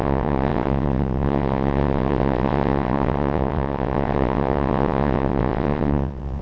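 Steady airflow rushing over the microphone of a camera on a paraglider in flight, with a brief lull about a second before the end.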